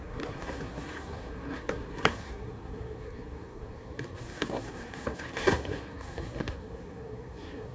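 Fingers handling and turning a cardboard box, with faint rustling and scattered light taps on the card. The sharpest clicks come about two and five and a half seconds in.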